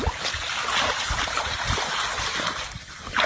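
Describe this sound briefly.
Water splashing and trickling, with scattered knocks and splashes.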